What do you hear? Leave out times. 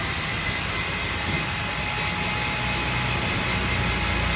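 Road traffic on a street.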